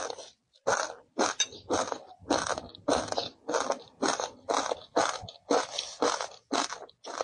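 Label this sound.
ice chewing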